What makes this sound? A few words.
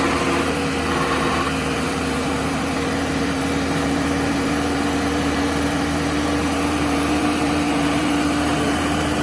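engine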